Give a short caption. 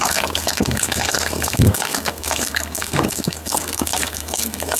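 A goat biting and chewing ripe jackfruit flesh: steady close-up crunching and wet munching, with a handful of louder low thumps scattered through.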